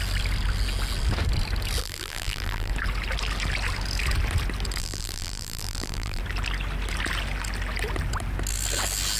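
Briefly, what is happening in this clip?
Water sloshing and splashing in a shallow river, over a steady low rumble.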